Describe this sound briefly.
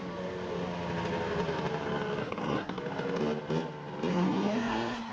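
Honda CR125 two-stroke dirt bike engine revving as the bike rides along, its pitch climbing in several rising sweeps and dropping back between them.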